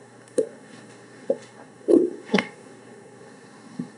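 Plastic squeeze bottle of ketchup squeezed upside down, sputtering and squelching as ketchup and air squirt out into a glass measuring cup: a few short squirts, the loudest pair about two seconds in.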